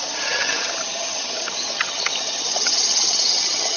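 Campingaz canister gas stove burning with a steady hiss under a stainless steel pot of water coming to the boil, with a few faint ticks about two seconds in.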